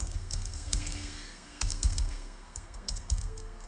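Typing on a computer keyboard: irregular keystrokes as a short sentence is typed, over a low rumble.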